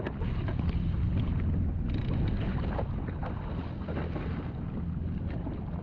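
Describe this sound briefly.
Yamaha SHO jet ski engine running steadily, with wind buffeting the microphone.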